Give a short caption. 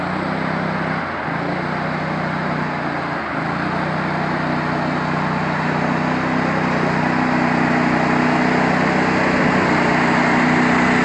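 Amphibious 6x6 ATV's engine running steadily as its wheels churn and splash through the lake water.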